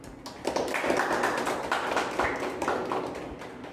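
A small group of people clapping in a room. It swells about half a second in and fades toward the end.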